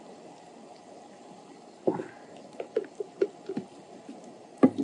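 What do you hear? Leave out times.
A steady hiss of freshly boiled water.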